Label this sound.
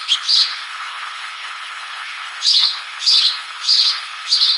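house finch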